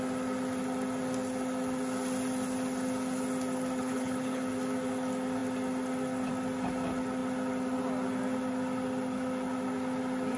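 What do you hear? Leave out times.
Kitchen exhaust fan over the stove running with a steady, even hum.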